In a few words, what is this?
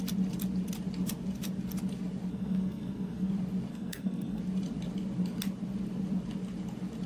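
pen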